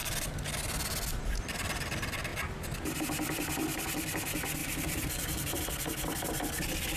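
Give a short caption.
Hand sanding and scraping of small wooden pieces: a series of rubbing, rasping passes made of many quick strokes.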